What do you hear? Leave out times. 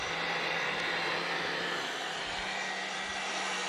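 EGO 22-inch bristle brush attachment on an EGO POWER+ battery power head, its electric motor running steadily as the spinning bristles sweep the grass. A steady low hum and a faint high whine sit under a broad whooshing hiss.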